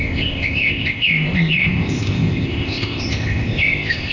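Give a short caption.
Songbirds singing and chirping.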